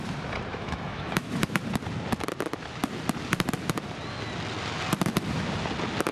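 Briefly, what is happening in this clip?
Fireworks display going off: a rapid, irregular run of sharp cracks and pops over a steady rumbling haze.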